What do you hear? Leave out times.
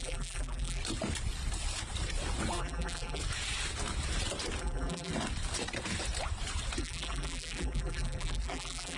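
Wind rumbling on the microphone over sea noise aboard a small open boat, with irregular knocks and scrapes against the hull as a line is hauled in over the side.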